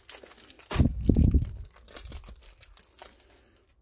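Foil Pokémon booster pack wrapper crinkling and tearing as it is ripped open by hand, with one brief louder, deeper handling noise about a second in.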